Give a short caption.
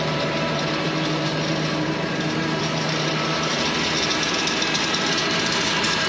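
Tractor engine running steadily under load, driving a slurry mixer that stirs a slurry pit.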